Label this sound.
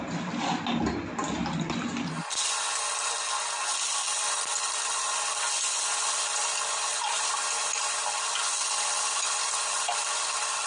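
frying fish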